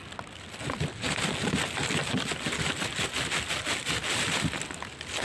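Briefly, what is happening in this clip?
A plastic food bag crinkling as it is handled and opened, with a knife slicing on a cutting board and a few sharp knocks.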